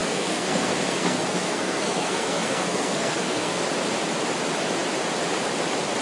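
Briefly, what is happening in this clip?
Steady rushing of whitewater from a breaking standing wave on a river.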